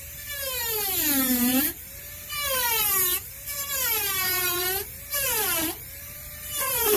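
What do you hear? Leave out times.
Micromotor rotary carving handpiece with a large burr, running at full speed with a high whine.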